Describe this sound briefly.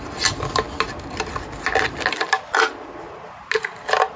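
Unboxing handling sounds from the toy's pieces and packaging.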